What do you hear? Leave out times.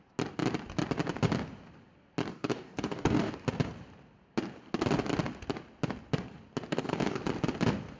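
Aerial fireworks display: shells launching and bursting in quick succession.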